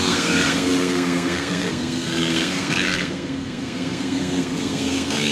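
Supermoto race motorcycles running hard on a track, their engines revving up and down in pitch through the corners.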